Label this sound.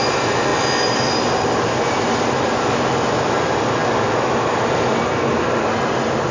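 cutting saw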